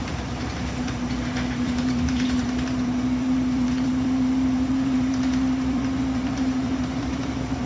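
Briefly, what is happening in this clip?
City bus heard from inside the passenger cabin while driving.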